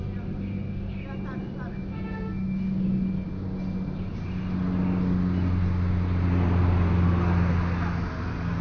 招寶宮, Su'ao Township 岳明里 - In the temple plaza
In the temple plaza, Hot weather, Traffic Sound, Birdsong sound, Small village
28 July 2014, ~17:00